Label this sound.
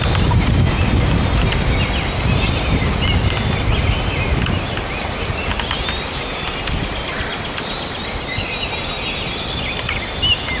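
turkey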